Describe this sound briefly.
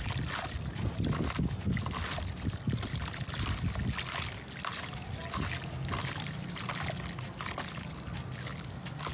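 Hands crushing a soaked sand-cement chunk in a basin of water: irregular wet crackling and crumbling with splashing and sloshing as the pieces break off into the water.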